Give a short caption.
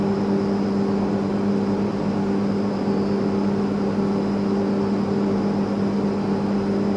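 Steady low electrical hum over a faint hiss: the room tone of an indoor space, with no other events.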